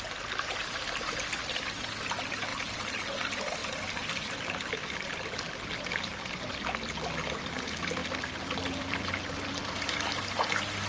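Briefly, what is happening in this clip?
Small creek trickling and splashing over rocks, a steady flickering water sound.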